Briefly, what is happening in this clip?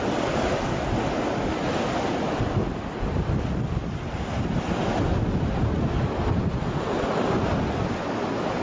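Ocean surf and wind buffeting the microphone.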